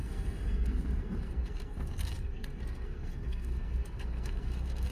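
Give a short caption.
Car driving down a rough forest road, heard from inside the cabin: a steady low rumble of engine and road noise.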